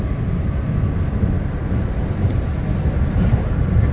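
MBTA Red Line subway car running, heard from inside the car: a steady low rumble of wheels and motors on the track, with one brief high squeak about two and a half seconds in.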